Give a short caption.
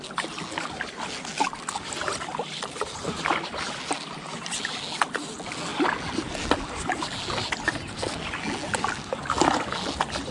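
Kayak paddle strokes: the blades dipping into and pulling through calm river water, with irregular splashes and drips.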